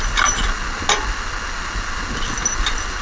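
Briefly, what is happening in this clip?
Metal horse-cart and harness gear clinking: a few sharp clicks.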